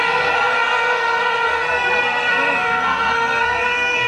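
A loud, steady pitched tone held without any change in pitch, like a sustained horn or instrument note, over faint crowd noise.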